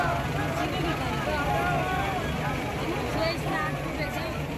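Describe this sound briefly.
A crane's engine running steadily, its low hum shifting in pitch a few times as the suspended Ganesh idol is lifted and lowered.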